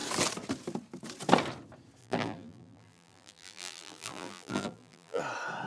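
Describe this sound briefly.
Cardboard and packing material rustling and crinkling as parts are pulled out of a box, with a few separate knocks of metal parts being handled and set down.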